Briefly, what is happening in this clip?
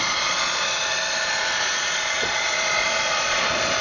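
East Broad Top Mikado No. 15 steam locomotive standing with steam up: a steady high whine and hiss made of several slightly wavering tones.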